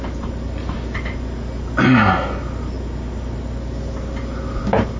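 A man clears his throat about one and a half seconds in. Near the end comes one sharp click of wire snips cutting through cable.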